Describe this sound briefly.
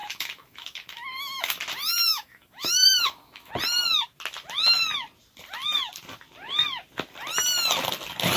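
Newborn Maine Coon × Sphynx kittens mewing over and over.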